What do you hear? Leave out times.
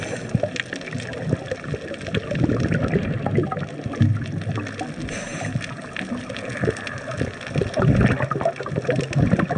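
Underwater sound of scuba diving: continuous bubbling and water rumble.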